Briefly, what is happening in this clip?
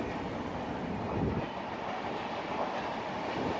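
An express train's passenger coaches run past at speed without stopping, making a continuous loud rush of wheels on the rails.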